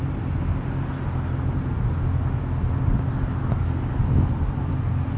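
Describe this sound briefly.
Yamaha 190 FSH boat's engine idling with a steady low hum while the boat holds position in the current.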